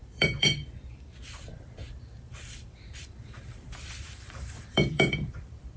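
Two pairs of quick, sharp clinks of a hard object knocking against a dish, each with a brief ring. The first pair comes about half a second in, the second about five seconds in.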